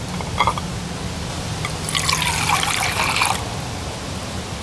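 About 160 ml of water poured into a small camping pot, a short pour of about a second and a half midway through with a slightly falling tone. A single sharp click comes about a second before the pour.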